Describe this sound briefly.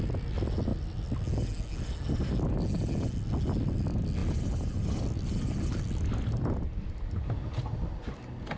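Wind buffeting the camera's microphone: a heavy, uneven low rumble.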